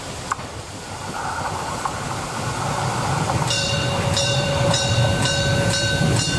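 Molli steam locomotive 99 2321-0 hauling its long train past at close range: a low rumble that grows louder as it nears. From about three and a half seconds in, a regular beat of about two strokes a second comes in, with a steady high squeal over it.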